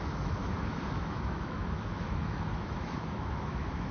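Steady road-traffic noise, a low rumble of passing cars.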